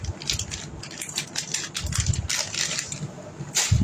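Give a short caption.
Plastic packaging crinkling and rustling as it is handled, with items shuffled about in a cardboard box, in irregular bursts.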